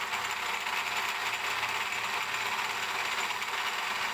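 Milling machine end mill cutting into a steel workpiece: a steady, even cutting noise with a thin high whine over it and a lower machine hum.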